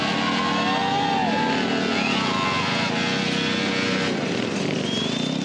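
Motorcycle engine running under a stunt rider's throttle, its pitch rising and falling in quick repeated revs over a steady engine note.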